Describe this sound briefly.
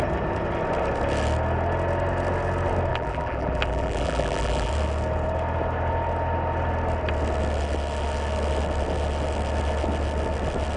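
Side-by-side UTV's engine running steadily under way on a dirt trail, heard from on board the moving machine. The low drone eases and picks up a few times.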